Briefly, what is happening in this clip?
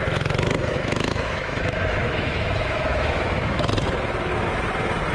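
Small single-cylinder mini bike engine running under throttle as the bike is ridden, its speed rising and falling.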